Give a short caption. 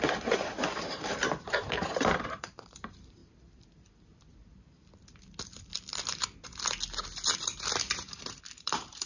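Foil wrappers of Kinder Surprise chocolate eggs being torn and crinkled by hand, in stretches of rustling with pauses between them. Sharp clicks and snaps come in among the rustling.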